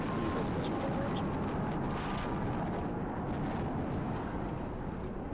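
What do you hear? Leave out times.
A spoken launch countdown.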